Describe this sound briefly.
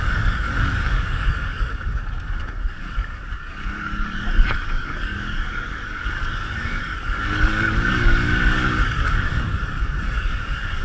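Hero Impulse's 150 cc single-cylinder four-stroke engine pulling hard on a dirt track, its revs rising and falling several times with throttle and gear changes over a constant low rumble.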